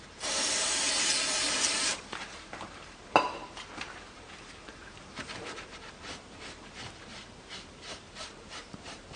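A rag rubbing over the rear differential housing around its drain plug, wiping off leftover gear oil. About half a second in, a steady hiss lasts for a second and a half; a sharp click follows a second later, then light scattered rubbing and small ticks.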